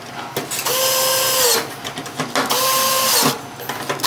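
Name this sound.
cordless drill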